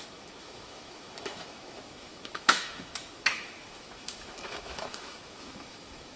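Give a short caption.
Dry wood cracking and popping: a scattered run of sharp snaps at uneven intervals over a faint hiss.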